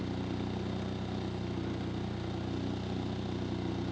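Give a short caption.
Yamaha EF3000iSE inverter generator's single-cylinder four-stroke engine running at a steady speed under a 2500-watt heater load, holding an even pitch and level throughout.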